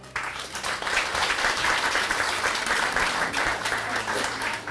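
Audience applauding: dense clapping from many hands that breaks out suddenly just after the start and begins to thin near the end.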